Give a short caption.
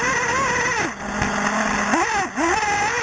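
Small two-stroke glow (nitro) engine of a 1/8-scale RC buggy, heard up close from a camera mounted on the car. It revs up in high, rising whines and drops back again and again as the buggy accelerates and brakes around the track.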